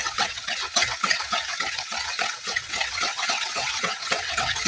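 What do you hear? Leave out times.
Runny egg-and-sugar batter being beaten by hand in a bowl.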